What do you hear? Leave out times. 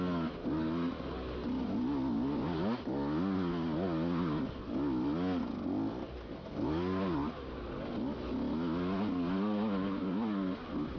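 Dirt bike engine heard on board, revving up and down over and over in short bursts of throttle.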